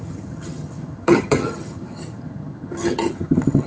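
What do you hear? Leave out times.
Scissors cutting through stretch net lace fabric on a table: runs of rapid snipping strokes, separated by a few single sharp clicks.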